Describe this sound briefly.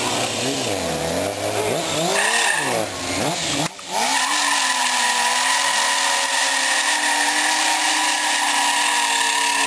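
Sport motorcycle engine revved up and down.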